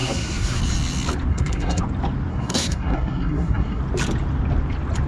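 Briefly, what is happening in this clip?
Steady low hum and rumble from a metal jon boat on the water, with scattered short knocks and clicks from the hull and tackle.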